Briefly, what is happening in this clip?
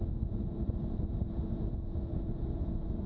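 Motorcycle engine running steadily at about 50 km/h, a constant hum with no revving, over road and wind rumble on the microphone.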